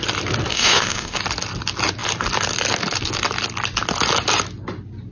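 Foil wrapper of a Pokémon card booster pack crinkling and rustling in the hands as the pack is torn open. The crinkling stops near the end.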